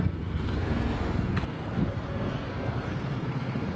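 Street traffic: the steady rumble of motorcycle and car engines, with a sharp click about one and a half seconds in.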